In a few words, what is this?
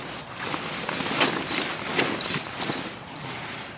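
sleeping bag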